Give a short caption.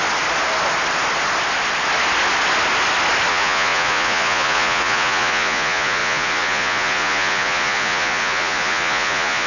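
Large audience applauding in a concert hall, loud and steady.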